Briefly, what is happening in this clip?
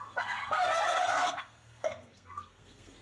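A flock of domestic turkeys calling.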